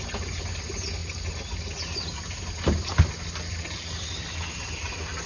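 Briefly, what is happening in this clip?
Birds chirping faintly with a few sharp knocks.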